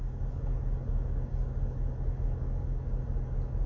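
Car engine idling, heard from inside the cabin as a steady low rumble.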